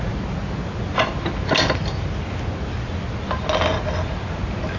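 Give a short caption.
Scattered sharp metallic clinks and clanks from a steel flat bar being repositioned in a bench vise and the vise handle being worked. About ten knocks.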